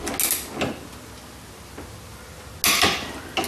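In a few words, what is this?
torque wrench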